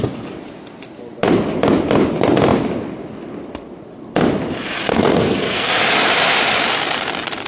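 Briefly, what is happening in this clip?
A 36-shot consumer firework cake firing, its shots going off in quick clusters of sharp bangs. Between the clusters come stretches of hissing noise.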